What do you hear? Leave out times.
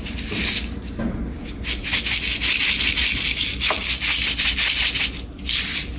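Food packaging being handled: scattered small clicks and rustles.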